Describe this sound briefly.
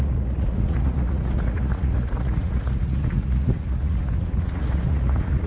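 Wind buffeting the camera microphone and tyres rumbling over loose gravel as a bike rolls down a forest track.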